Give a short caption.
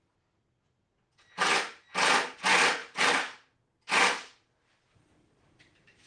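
Cordless drill driving screws into plywood in short trigger bursts.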